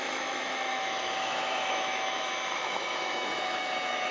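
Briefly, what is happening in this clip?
Electric hand mixer beating whipped cream in a steel bowl.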